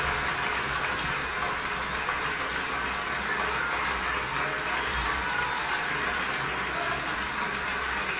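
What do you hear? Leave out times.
Concert audience applauding steadily, with some voices in the crowd.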